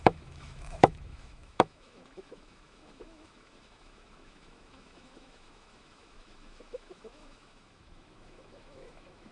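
A large knife chopping through whole fish onto a wooden cutting board, three sharp knocks in the first two seconds. After that come only faint knife taps and handling sounds on the board.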